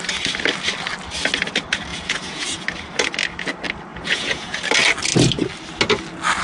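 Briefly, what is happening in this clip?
Plastic clicks, rattles and short scraping rubs of a Honda Civic EK dashboard air vent being handled and pushed into a plastic radio fascia.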